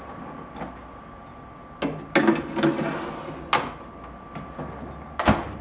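Metal tart tin clattering and scraping on the oven tray as it is slid into a Panasonic countertop oven, a few sharp clanks in quick succession. Then the oven door shuts with a single thump about five and a half seconds in, over the oven's faint steady hum.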